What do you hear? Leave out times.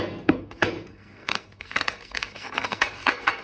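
Irregular sharp crackles and crinkling, about a dozen snaps, from slime-making materials being squeezed and handled.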